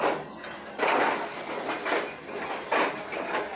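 Coach of a moving passenger train rattling and clanking: a string of irregular sharp knocks, the loudest about half a second in.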